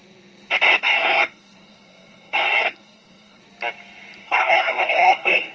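Yaesu FT-1802 FM transceiver's speaker giving short bursts of hiss as the squelch opens on incoming signals, then a thin, band-limited voice coming in over the air near the end. The repaired receiver is working normally.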